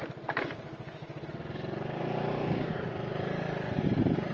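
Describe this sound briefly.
Motorcycle engine running while the bike rides along slowly, its sound swelling and easing.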